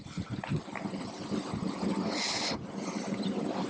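Golf club swishing through the turf on a short chip shot: a brief hiss-like swish a little past halfway, then a fainter one, over a steady low rumble.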